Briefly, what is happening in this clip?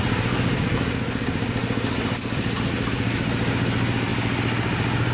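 Small diesel engine running steadily at a constant speed, driving a water pump.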